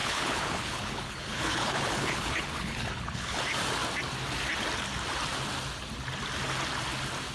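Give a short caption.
Small waves washing and breaking on a sandy shore, with mallard ducks giving a handful of short calls.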